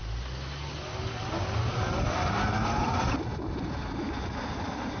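Electric dirt bike accelerating: a rising motor whine over a steady rushing noise, the whine breaking off about three seconds in.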